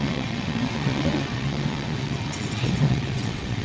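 Passenger train running, heard from inside the coach: a steady rumble and rattle of the carriage on the rails.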